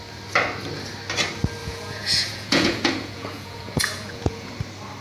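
Metal spoon scooping steamed fish out of a steamed papaya, with light clinks and scrapes against the fruit and dishes: a dozen or so short knocks and taps at irregular intervals.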